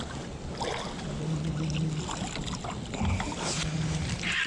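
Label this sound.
fish splash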